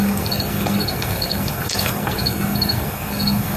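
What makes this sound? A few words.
cricket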